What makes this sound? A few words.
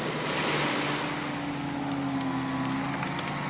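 waves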